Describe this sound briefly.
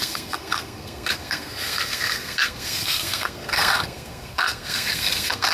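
Flat hand trowel scraping and smoothing the surface of wet sand-cement mortar, in short irregular strokes with occasional sharp clicks.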